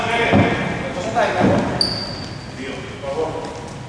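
A basketball bouncing on a hardwood court in a large, echoing sports hall, with a short high squeak about halfway through and faint voices.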